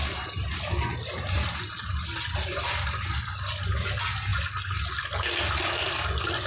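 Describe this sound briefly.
Water rushing into two clear water filter housings as they refill after a cartridge change.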